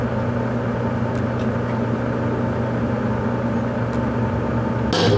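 Microwave oven running with a steady hum while watch batteries heat inside it, with a few faint ticks. Near the end one battery explodes with a single sharp bang that dies away quickly.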